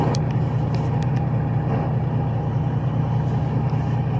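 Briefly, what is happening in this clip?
Freightliner Coronado truck's diesel engine running steadily, a constant low hum heard inside the cab, with a few faint clicks.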